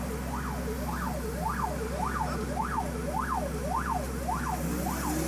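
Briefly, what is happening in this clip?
Emergency vehicle siren yelping.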